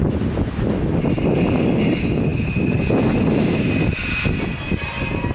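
Wind buffeting the microphone over the background noise of a railway station. From about a second in until shortly before the end, a thin, steady, high-pitched squeal sits above it.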